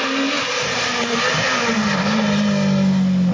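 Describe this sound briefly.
Rally car engines at full throttle, two cars in turn, each accelerating through a tight bend. The engine pitch climbs and drops with gear changes.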